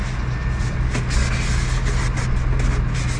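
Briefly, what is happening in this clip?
A rag rubbing and scrubbing the inside of a Coleman Mach rooftop RV air conditioner's sheet-metal blower housing, wiping out built-up dirt in irregular strokes. A steady low mechanical hum runs underneath.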